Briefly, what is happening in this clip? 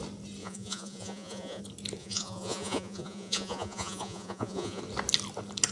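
Close-miked eating by hand: wet chewing and mouth smacks, with fingers gathering rice on a metal plate.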